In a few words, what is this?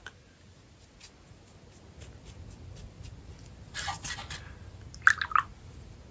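paintbrush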